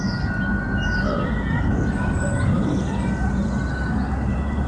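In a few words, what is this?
birds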